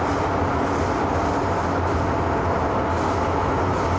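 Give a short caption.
Running noise of a Hong Kong MTR M-Train EMU heard inside a moving car.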